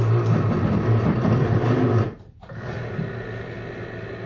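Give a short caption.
900-watt brushless servo motor driving the mini mill's spindle at low speed while an M8 tap cuts into aluminium: a steady motor hum.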